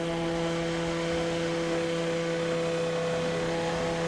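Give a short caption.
Truck-mounted turbine water-mist fan running at steady speed: an even, pitched mechanical drone with a hiss of water spray over it.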